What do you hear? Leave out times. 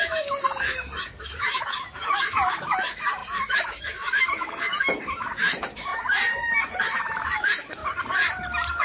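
A flock of domestic turkeys and other farm fowl calling without pause: dense, rapid clucking and chattering, with a few longer, sliding calls among it.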